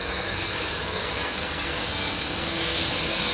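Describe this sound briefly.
A container freight train passes.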